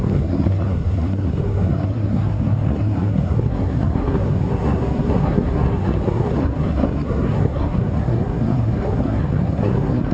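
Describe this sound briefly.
Motorcycle engine running low and steady.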